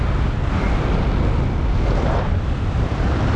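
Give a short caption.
Wind rushing over a helmet-mounted camera's microphone during parachute canopy flight: a loud, steady low rumble that swells in gusts a few times.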